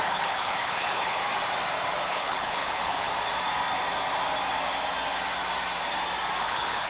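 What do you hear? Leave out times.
Home crowd in an ice hockey arena cheering steadily after the home team's tying goal.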